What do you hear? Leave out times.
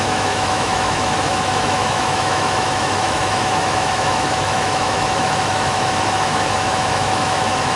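Ecovacs Deebot OZMO T8+ auto-empty station's suction motor starting abruptly and running loud and steady with a high whine, emptying the docked robot's dustbin into the station.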